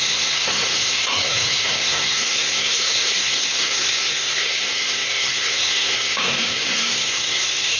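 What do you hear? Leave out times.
Chicken pieces sizzling as they brown in hot oil in a stainless steel pot.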